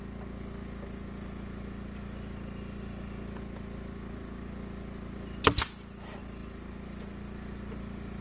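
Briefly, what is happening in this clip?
Nail gun firing into pine boards.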